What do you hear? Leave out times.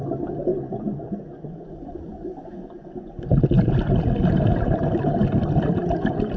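Underwater rush of a scuba diver's exhaled bubbles from the regulator, heard through the camera housing.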